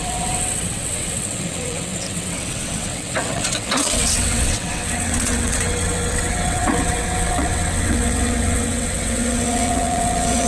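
Excavator diesel engine running while its hydraulics work a log grapple, with a sharp clank about three and a half seconds in as the grapple meets the logs. After the clank the engine works harder, with a steady hydraulic whine over it.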